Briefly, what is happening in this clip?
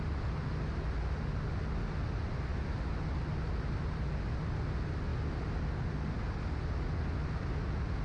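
Cessna 172's six-cylinder Continental O-300 engine and propeller droning steadily in cruise flight, mixed with a constant rush of air.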